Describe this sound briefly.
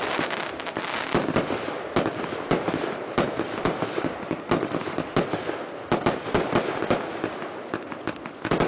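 Two Vulcan 'Color Bombastic' 49-shot firework cakes firing, shots launching and bursting in quick succession.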